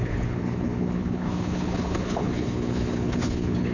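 Steady electric hum of the hydroponic system's pumps, which run around the clock, with a light tap a little past halfway.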